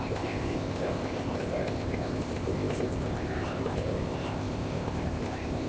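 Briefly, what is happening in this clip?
Busy street-market ambience: indistinct chatter of passing shoppers over a steady low rumble of traffic.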